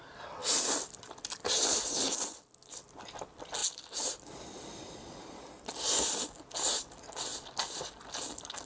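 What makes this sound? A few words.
noodle slurping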